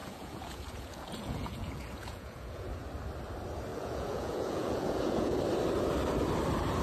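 Shallow beach surf washing in over the sand, a rushing of foamy water that swells louder over the second half. Wind buffets the microphone with a low rumble throughout.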